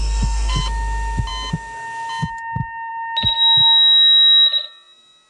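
Sound-designed heartbeat, paired thumps over a deep drone, with hospital heart-monitor beeps. The beeps turn into one steady flatline tone and the heartbeat slows and stops, marking a patient dying. Everything fades to silence near the end.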